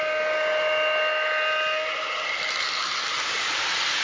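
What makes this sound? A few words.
model train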